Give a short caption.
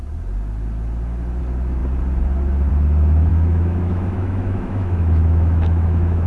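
Car driving along a road.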